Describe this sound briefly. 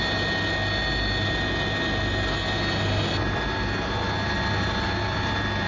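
Helicopter cabin noise: steady engine and rotor drone with several high, steady whining tones.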